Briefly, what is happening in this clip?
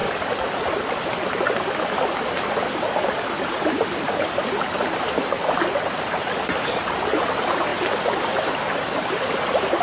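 Running water.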